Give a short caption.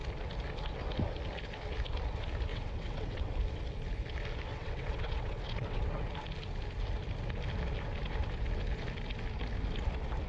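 Tyres rolling over a gravel road: a steady rumble full of small crackles and pops from stones under the tread.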